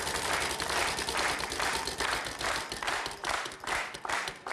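Game-show prize wheel spinning, its pointer clicking against the pegs in a rapid run that slows to about two or three clicks a second as the wheel loses speed, over audience applause.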